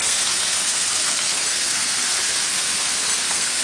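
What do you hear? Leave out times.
Water cascading over stone walls and splashing into pools below, a steady rushing hiss of falling water.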